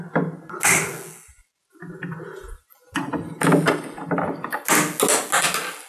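Plastic zip ties being snipped with a cutting tool: a string of short sharp clicks with light handling knocks, one about a second in and a cluster between about three and five and a half seconds in.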